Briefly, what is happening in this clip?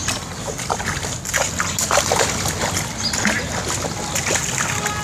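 Pond water sloshing and splashing with scattered small, sharp splashes.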